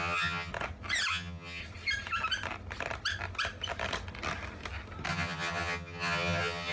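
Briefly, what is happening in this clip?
Twisted latex modelling balloons squeaking and rubbing as they are handled and drawn on with a marker: irregular squeaks and rustles.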